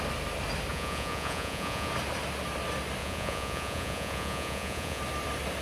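Backhoe loader's reversing alarm beeping steadily, a little more than one beep a second, over a low steady rumble.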